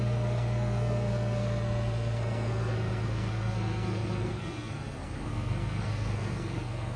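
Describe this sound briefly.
Diesel engine of earthmoving machinery running steadily.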